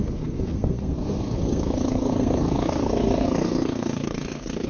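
A motor vehicle's engine passes close by: its note rises, then drops away about four seconds in, over wind rumble on the microphone.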